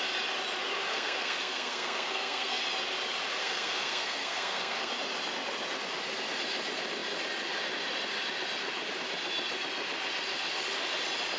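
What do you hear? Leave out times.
Freight train cars rolling past: the steady rumble and clatter of steel wheels on rail, with a faint, wavering high wheel squeal running under it.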